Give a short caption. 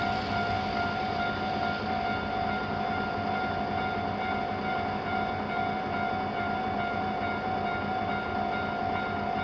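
Japanese level-crossing warning bells ringing in a steady pulse, two bells at slightly different rates mixed together.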